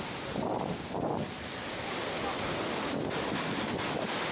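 Sea surf washing up the beach, with wind buffeting the phone's microphone throughout.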